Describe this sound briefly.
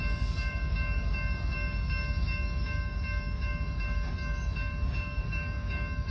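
Railroad crossing bell ringing steadily while a departing coal train rumbles away.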